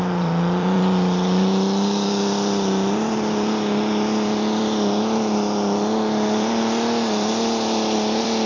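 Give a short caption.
Pulling-tractor engines running at full power. First a John Deere 4450 runs at a steady pitch.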